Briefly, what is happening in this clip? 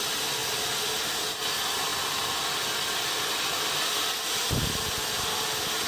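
Band sawmill blade cutting lengthwise through a large trembesi log: a steady, high sawing hiss.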